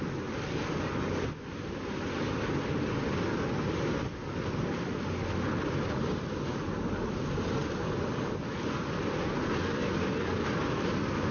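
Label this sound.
waterfall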